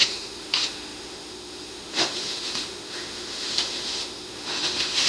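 A knife scraping soft butter off a spoon, with a few light clicks of metal in the first second. Plastic cling wrap then rustles and crinkles as it is lifted and folded over the butter, getting louder near the end.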